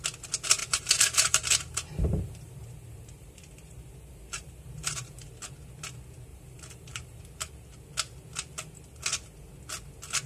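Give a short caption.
Weilong WRM 2019 3x3 speedcube, freshly lubed, turned rapidly in a timed solve: fast runs of plastic clicks as the layers snap round.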